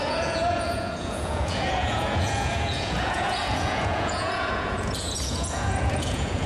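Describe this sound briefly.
A basketball bouncing on a hardwood court during play, mixed with players' shouts and chatter, in a large sports hall.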